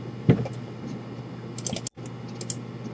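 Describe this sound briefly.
Computer mouse clicking at irregular intervals, often in quick double or triple clicks, over a faint steady low hum.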